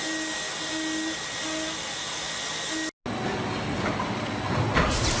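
CNC milling machine running with a steady mechanical hum, broken by a short dropout about halfway. A loud burst of hiss comes near the end.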